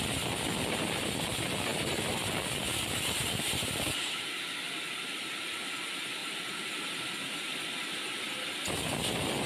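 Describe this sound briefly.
Large vertical band saw ripping timber: three loud cutting passes.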